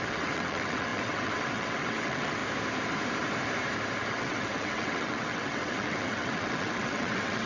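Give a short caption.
Engine of a truck-mounted hydraulic crane running steadily while the crane lifts a car, an even noise with no breaks.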